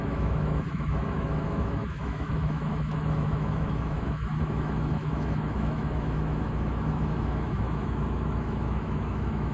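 Tour boat's engine running steadily under way, a constant low drone.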